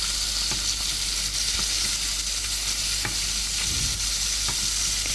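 Fish pieces and a fish head sizzling steadily as they fry in hot oil in a karai, with a few light taps and scrapes of a wooden spatula as they are turned over.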